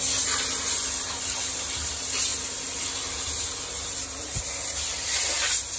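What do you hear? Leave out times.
High-pressure water jet from a pressure-washer wand spraying the steel agitator shaft and walls inside a concrete pump hopper, washing off concrete residue: a steady hiss with a faint steady hum underneath.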